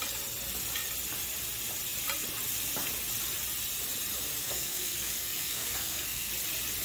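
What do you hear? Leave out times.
Slices of pork belly sizzling on a tabletop barbecue grill plate: a steady frying hiss scattered with small pops and crackles.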